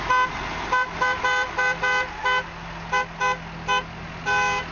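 A vehicle horn tooted in a run of about a dozen short, quick honks, with one longer blast near the end, as trucks drive past in a parade. A low steady hum runs underneath.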